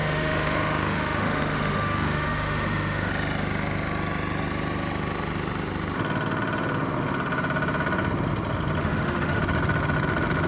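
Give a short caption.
Kubota single-cylinder diesel engine of a two-wheel walking tractor running hard under load while hauling a laden trailer through deep mud.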